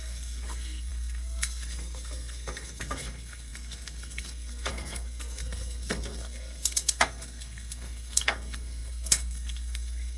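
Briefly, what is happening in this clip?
Eggs frying on a nonstick griddle over a gas burner.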